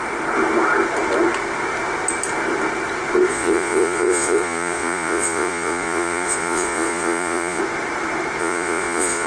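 Shortwave receiver audio demodulated in upper sideband on the 20-metre amateur band: steady hiss cut off above about 2.4 kHz, with a faint, choppy voice coming and going, loudest about three and a half seconds in. A few computer mouse clicks while tuning.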